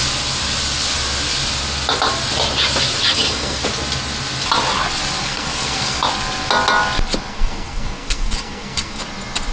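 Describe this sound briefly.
Wok cooking over a high gas flame: a steady sizzle with a metal ladle clinking and scraping against the wok.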